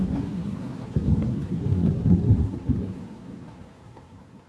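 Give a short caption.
Thunderstorm: thunder rumbling over steady rain.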